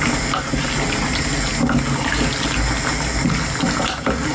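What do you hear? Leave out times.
Wooden spoon stirring chunky vegetables and fish in an aluminium pot, with irregular wet scrapes and knocks of the spoon against the pot, over a steady hiss from the simmering pot on the gas hob.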